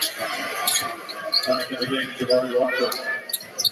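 Live NBA game sound picked up by the broadcast: a basketball being dribbled on a hardwood court, with short knocks, over background voices of the arena crowd and players.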